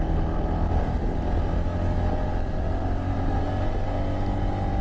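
Motorcycle engine running at a steady speed while riding, over a strong low rumble.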